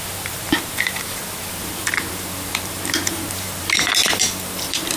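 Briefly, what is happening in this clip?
Small plastic clicks and scrapes from handling a leaf blower's fuel cap, its gasket being worked back into place with a pick.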